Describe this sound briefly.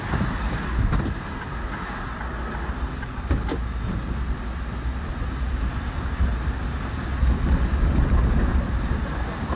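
City bus running through traffic, heard from inside.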